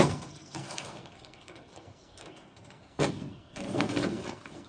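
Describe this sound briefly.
A steel CB whip antenna being drawn out of a long shipping tube: scraping and sliding as it comes out.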